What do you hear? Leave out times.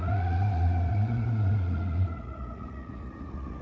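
Fire truck siren wailing.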